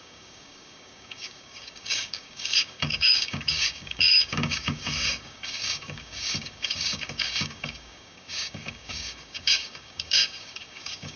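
Ricoh copier developer unit's gears and rollers being turned by hand, an irregular run of clicks and rattles starting about one and a half seconds in and dying away near the end, as the fresh developer is worked through the unit.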